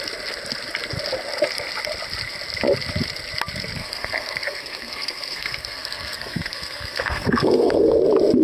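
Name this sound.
water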